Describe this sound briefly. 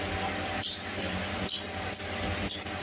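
Close-miked eating: chewing and crunching of crispy fried fish and raw green chilli.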